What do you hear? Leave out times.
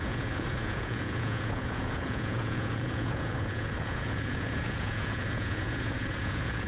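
Onboard sound of a small clone-engined race car's single-cylinder engine running flat out at a steady pitch while racing, loud and unbroken.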